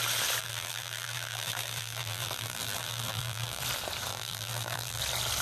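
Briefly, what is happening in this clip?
Hot oil sizzling in a cast-iron pot as a whole fish is lowered in to deep-fry. The sizzle starts suddenly and carries on as a steady crackle.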